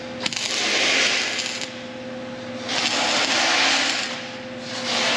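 Wire-feed (MIG) welding arc crackling and hissing in three short bursts of about a second each, with pauses between: tack welds fixing a brush element to a steel plate. A steady hum runs underneath.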